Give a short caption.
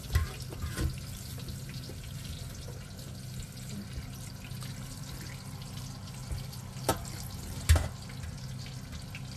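Tap water running onto dried libas leaves in a wire-mesh strainer in a stainless-steel sink, rinsing off dust and sand, over a steady low hum.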